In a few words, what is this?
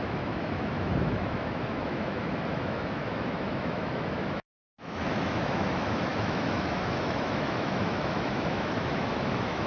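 wind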